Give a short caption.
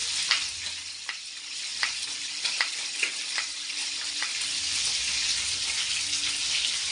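A kitchen knife slicing garlic cloves on a wooden cutting board, with short taps of the blade on the board, over a steady frying sizzle.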